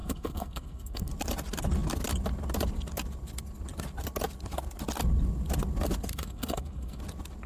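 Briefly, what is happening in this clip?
Typing on a computer keyboard: a fairly faint, irregular run of quick key clicks over a low background hum.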